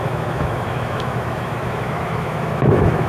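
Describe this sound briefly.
Aerial firework shells bursting.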